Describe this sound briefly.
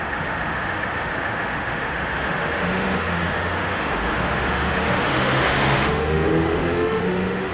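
Road traffic: car engines and tyres passing and idling.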